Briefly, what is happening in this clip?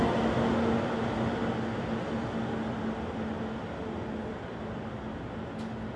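A tram passing close by.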